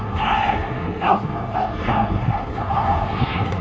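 Players and spectators shouting as a football play is snapped and run, in several short yells over crowd noise, with a longer, rising-and-falling yell near the end.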